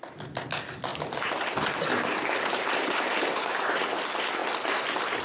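Audience applauding: a few scattered claps that quickly swell into steady applause, thinning out near the end.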